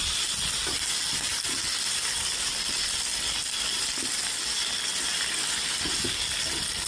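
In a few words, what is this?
frying meat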